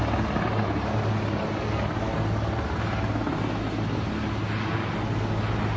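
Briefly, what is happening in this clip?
Large helicopter flying past: a steady drone with a low rotor beat underneath.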